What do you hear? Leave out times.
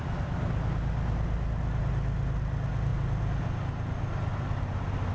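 Caterpillar C15 diesel of a Peterbilt 379 heard from inside the cab, pulling through the low gears of its 18-speed transmission in stop-and-go traffic, the engine note stepping up and down with each shift.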